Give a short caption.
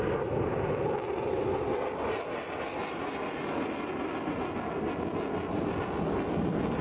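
Fighter jet engines roaring loudly and continuously through a high-G display manoeuvre, with the pitch slowly sweeping and wavering as the jet turns overhead.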